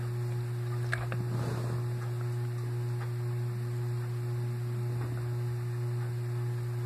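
Room tone dominated by a steady low hum, with a faint click about a second in.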